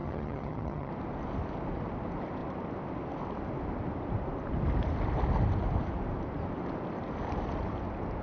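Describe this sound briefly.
Rushing river rapids: a steady wash of fast water.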